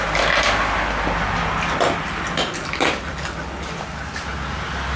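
Husky eating dry kibble from a plastic slow-feeder bowl: soft crunching and rustling, with several short, sharp clicks of kibble against the plastic scattered through.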